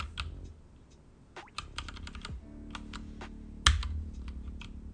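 Computer keyboard typing: irregular keystrokes entering vim editing commands, with one much louder key strike about three and a half seconds in.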